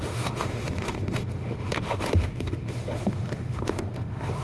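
A notebook and a planner cover handled and set down on a store counter, with small rustles and clicks and two sharp taps about two seconds in.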